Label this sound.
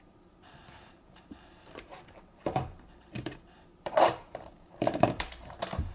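plastic wrap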